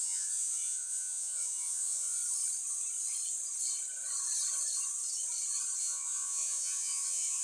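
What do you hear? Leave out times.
Sandblasting gun blasting abrasive at a glass panel to etch it.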